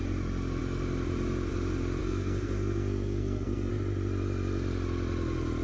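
Kawasaki Z900's inline-four engine running steadily at low revs as the motorcycle rolls slowly along.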